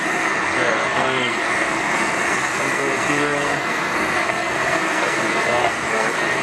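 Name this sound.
propane torch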